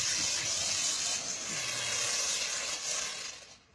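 Car-wash spray machine hissing loudly and steadily, then cutting off shortly before the end.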